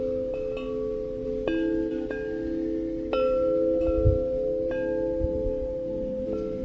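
Chime notes struck one after another at irregular intervals, about ten in all, each ringing on and overlapping the others like wind chimes. A few soft low thuds sit under the ringing.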